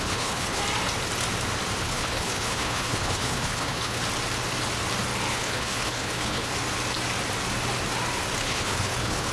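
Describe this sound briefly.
Steady rain falling and pattering on a surface.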